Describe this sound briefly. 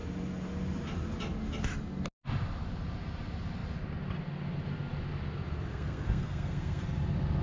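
Hitachi EX3600 mining excavator's diesel engine running steadily, a deep, even drone.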